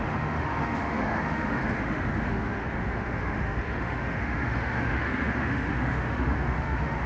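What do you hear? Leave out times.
Steady city road-traffic noise: a continuous rumble of cars on the street.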